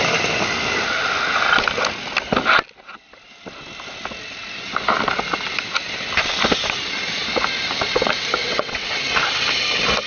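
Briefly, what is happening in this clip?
Battery-powered Trackmaster toy train motors whirring as the trains run over plastic track, with many scattered clicks and rattles.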